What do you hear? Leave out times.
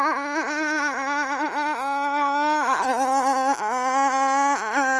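A girl's voice holding a long, wavering, warbling tone with a fast, constant wobble in pitch, broken only by a couple of short pauses.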